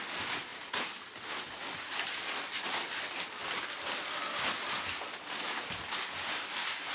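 Loose hay rustling and crackling as it is tossed and spread across the floor: a dense, steady crackle with scattered louder rustles.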